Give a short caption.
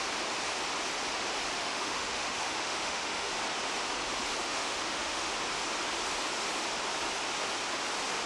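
Mountain stream rushing and cascading over rocks: a steady, even rush of water.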